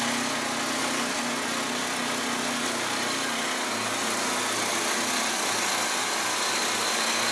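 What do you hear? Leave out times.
Gas engine of a two-stage snowblower running steadily under load as its auger chews through deep snow and the chute throws it out.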